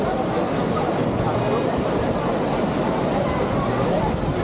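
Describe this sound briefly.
A crowd of people talking, over a loud, steady rushing roar.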